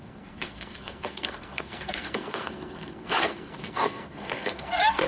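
Cardboard and plastic packaging of a GoPro Hero 8 box rubbing and scraping as its inner sleeve and tray are slid out by hand, with scattered small clicks and taps. The loudest scrapes come about three and four and a half seconds in, with a brief squeak near the end.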